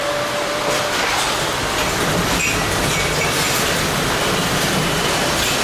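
Steady mechanical rumble of a large commercial galley kitchen, with short clattering knocks a few times.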